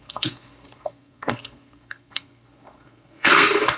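A few light taps and clicks from handling craft materials on the table, then, about three and a half seconds in, a loud brief scraping rustle as the black pad and plate are lifted and slid off the work surface.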